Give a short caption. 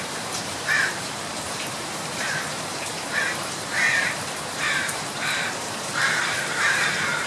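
Repeated short, harsh bird calls in bouts, with pauses between them, over a steady hiss.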